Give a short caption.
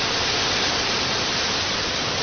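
Heavy rain falling steadily, an even hiss of dense drops.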